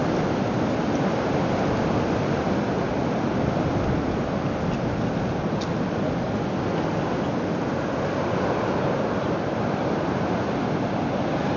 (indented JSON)
{
  "title": "Berlin, Görlitzer Ufer - wind in trees",
  "date": "2011-04-08 19:30:00",
  "description": "strong wind in trees at Görlitzer Park, Berlin",
  "latitude": "52.49",
  "longitude": "13.44",
  "altitude": "35",
  "timezone": "Europe/Berlin"
}